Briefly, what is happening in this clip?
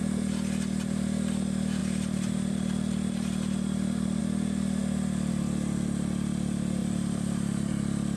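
Bajaj Pulsar 200 motorcycle's single-cylinder engine running at a steady low road speed, with the throttle held even, heard from the rider's seat.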